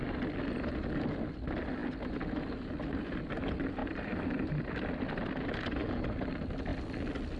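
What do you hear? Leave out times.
Calibre Sentry mountain bike being ridden along a forest trail: steady tyre noise over the dirt, with scattered knocks and rattles from the bike over bumps.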